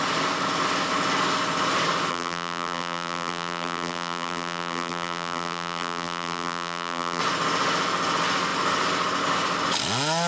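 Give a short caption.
Tornador pneumatic cleaning gun running on compressed air: a steady hiss.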